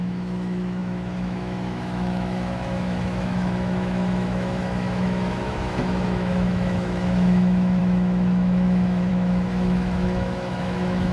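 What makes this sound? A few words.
concrete pump truck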